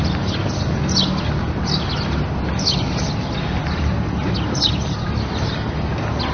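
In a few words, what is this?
bird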